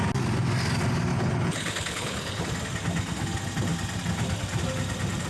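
Vehicle engine running steadily, heard from inside the cab, its sound dropping noticeably quieter about two seconds in.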